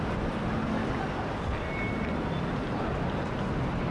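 Steady outdoor city and wind rumble, with the low drone of a canal tour boat's engine that fades out about a second in.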